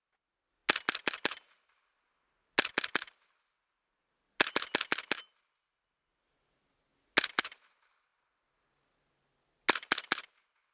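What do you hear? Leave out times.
.22 rimfire rifle, an AR-15 fitted with a CMMG .22 conversion kit, firing quick strings of shots at steel targets.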